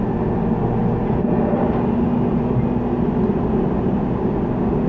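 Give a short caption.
Interior running noise of a JR Central 313 series electric train's motor car (Toshiba IGBT VVVF drive): a steady rumble of wheels on rail with a constant motor hum at a steady speed.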